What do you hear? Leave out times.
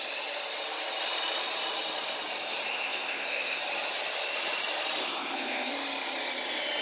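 Delta ShopMaster miter saw cutting through a wooden board.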